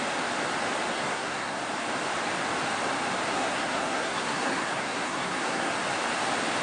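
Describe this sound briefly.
Heavy rain pouring down onto roofs: a dense, even hiss of falling water.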